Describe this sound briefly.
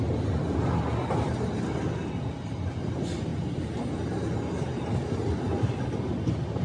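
Freight train of autorack cars rolling steadily past, with a continuous rumble of steel wheels on rail.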